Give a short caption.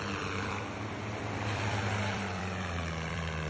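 Mahindra Arjun 605 tractor's diesel engine running loud under way.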